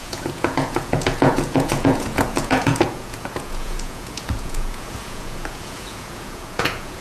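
Silicone spatula scooping stiff whipped meringue in a glass bowl, with a quick run of soft clicks and taps against the glass in the first three seconds, then one tap near the end.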